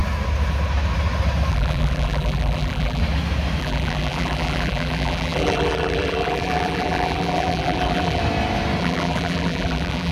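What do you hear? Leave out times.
Union Pacific freight train rolling past: a heavy, steady rumble of locomotives and wheels on the rails, with some clatter.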